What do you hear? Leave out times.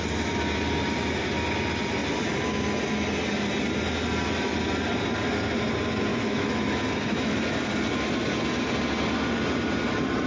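Motor grader's diesel engine running steadily as it drives over the dirt roadbed.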